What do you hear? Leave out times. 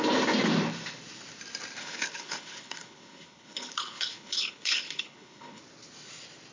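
Clinking and clattering of kitchen utensils and dishes: chopsticks beating eggs in a glass bowl and scattered clicks of cutlery.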